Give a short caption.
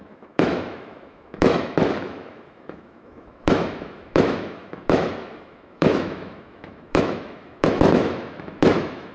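Fireworks display.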